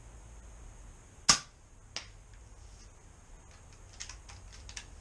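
A single sharp click about one and a half seconds in, a softer click just after, and a few faint ticks near the end, over a low steady hum that cuts off abruptly.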